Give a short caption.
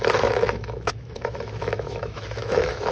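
A hand sweeping and pressing through loose crushed Ajax and Tydbol cleaning powder in a plastic tub. It makes repeated, irregular gritty scraping strokes as the palm and fingernails drag the powder across the tub's floor.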